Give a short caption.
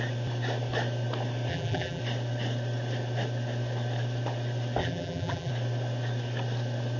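Knife blade scraping singed hair and charred skin off a pig carcass in short, irregular strokes, over a steady low hum.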